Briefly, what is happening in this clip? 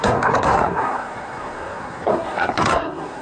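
Irregular knocks, clanks and rattles of equipment being handled at a work van.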